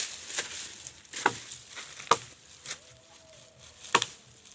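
Sharp cracks and knocks of dry wood, five at uneven intervals, amid rustling of dry brush.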